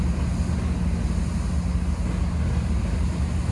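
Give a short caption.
Freight train of loaded hopper cars rolling past: a steady, loud rumble of wheels on rail, broken by a few brief high-pitched hisses or squeals.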